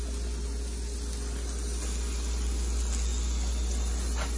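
Scrambled eggs and sausage links sizzling steadily on a Blackstone E-Series electric griddle, over a constant low hum.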